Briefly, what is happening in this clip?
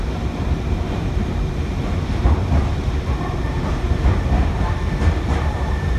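Nankai Railway commuter train pulling into the platform and slowing to a stop, its wheels rumbling and clacking over the track.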